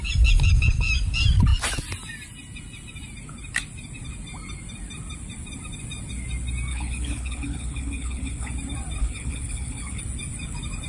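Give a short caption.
Birds singing and calling in repeated warbling phrases, over a low rumble and a steady high-pitched buzz.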